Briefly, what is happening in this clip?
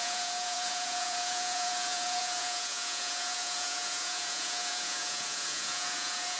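Wagner 150 electric paint sprayer running steadily while spraying paint: a constant rush of air with a steady whine over it.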